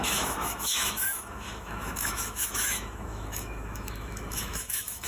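Kitchen knife scraping and slicing along an eel fillet against a wooden chopping board: a run of rasping strokes, the loudest about a second in.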